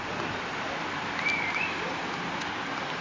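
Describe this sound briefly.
Steady outdoor background noise of a city park, wind and distant traffic.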